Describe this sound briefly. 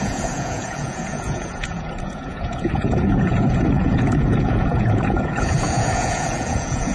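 Underwater recording of scuba divers breathing through their regulators, their exhaled bubbles gurgling and swelling in louder and quieter stretches.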